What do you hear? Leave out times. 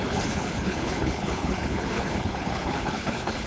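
2M62 diesel locomotive approaching, its two-stroke diesel engines rumbling low and growing louder.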